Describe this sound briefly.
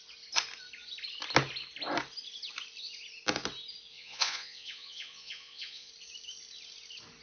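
Small birds chirping throughout, with several sharp knocks and taps of things set down on a hard surface.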